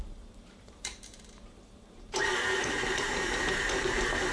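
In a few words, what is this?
stand mixer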